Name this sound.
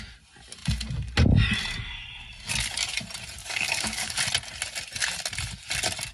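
food wrapper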